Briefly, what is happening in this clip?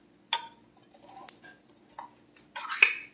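Light scattered clicks and clinks of kitchen utensils and a soup can being handled, about six in all.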